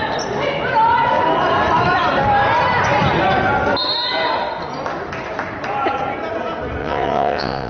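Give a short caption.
Basketball game sounds in a large gymnasium: a ball bouncing on the hardwood court amid players and spectators calling out, all echoing in the hall.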